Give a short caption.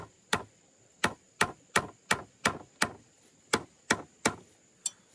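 Claw hammer nailing into a peeled wooden pole.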